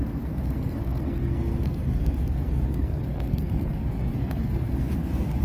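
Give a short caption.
Dry brush burning fast in a metal drum: a steady low rumble of flames with a few faint crackles.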